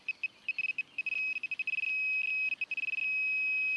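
Handheld metal-detecting pinpointer probe sounding in a dug hole: a high beep that chatters in quick irregular pulses and then holds as a solid tone from about three seconds in, the sign of the probe closing on a buried metal target.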